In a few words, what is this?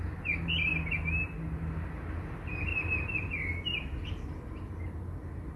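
bird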